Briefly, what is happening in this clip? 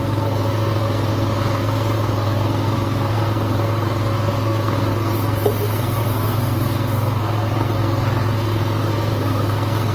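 A steady, unbroken low machine drone, like a motor running continuously at constant speed, with a faint click or two.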